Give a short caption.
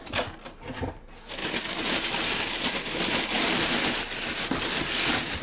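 A thump.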